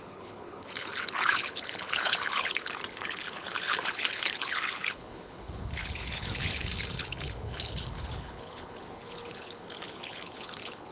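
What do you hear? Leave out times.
Peeled potatoes set down into a ceramic bowl with a few sharp knocks.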